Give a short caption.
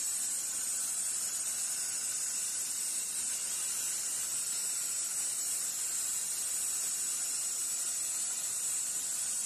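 Compressed-air blow gun on an air hose hissing steadily as it blows dust and dirt out of an engine bay, the hiss changing a little as the nozzle moves over the engine.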